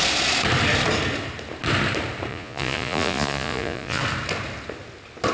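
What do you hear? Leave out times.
A basketball thudding against the hoop and bouncing on a hardwood gym floor.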